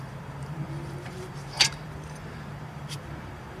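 Steel-backed disc brake pads clicking as they are handled, one sharp click a little under two seconds in and a fainter one about three seconds in, over a low steady hum.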